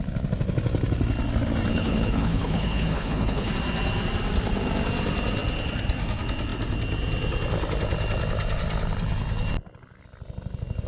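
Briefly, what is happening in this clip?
Bell UH-1 Huey and AH-1 Cobra helicopters flying low, their two-blade rotors beating heavily over a thin steady turbine whine. The pitch of the sound sweeps as they pass.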